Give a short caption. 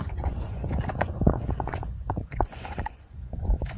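Snow crunching in uneven clicks and crackles, over a low rumble of wind on the microphone.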